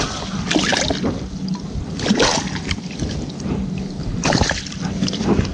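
Water sloshing and splashing in and around a landing net as a black bass is released from it, in several short, sudden splashes.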